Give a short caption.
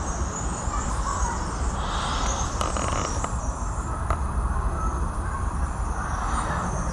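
Outdoor ambience: scattered short high chirps over a steady low rumble.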